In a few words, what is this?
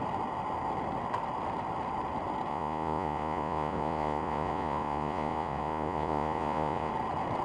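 wind noise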